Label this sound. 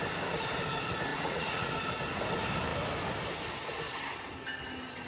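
train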